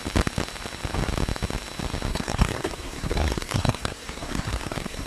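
Hiss and crackle of an old film soundtrack, with scattered clicks and pops and no other sound.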